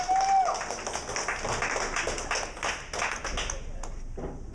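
Audience clapping and whooping: a few high rising-and-falling whoops at the start over dense clapping, which thins out and dies away about four seconds in.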